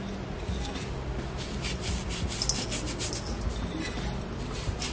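Dry fish seasoning being sprinkled by hand onto a raw whole fish: a faint, soft scratchy hiss in short repeated strokes as the grains fall and the fingers rub.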